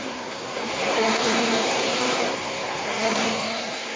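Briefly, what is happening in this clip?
Hoover Elite Rewind upright vacuum cleaner running on carpet.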